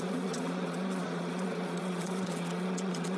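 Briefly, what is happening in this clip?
Soft ticks and faint crinkling of photocards being slid into clear plastic binder sleeves and pressed flat.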